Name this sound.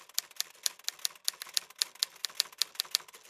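typewriter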